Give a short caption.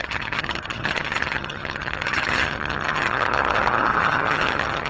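Wind and road noise on the microphone of a bicycle-mounted camera during a ride, broken by frequent knocks and rattles.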